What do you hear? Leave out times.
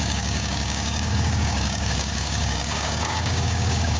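Farm tractor's diesel engine working steadily under load as it tows a loaded truck out of mud, with a strong low drone and even firing beat.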